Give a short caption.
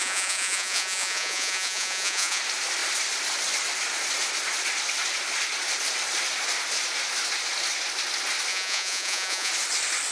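Heavy rain falling steadily on roofs and paving: a loud, even hiss.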